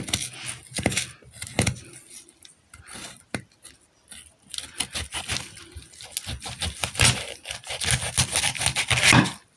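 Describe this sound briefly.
Kitchen knife cutting a fillet off a sea bass.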